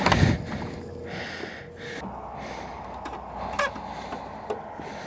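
Clicking and rattling of a garden hose and its metal fittings being handled and coupled to a valve on a steel stock tank, then a steady hiss with a single click a few seconds later.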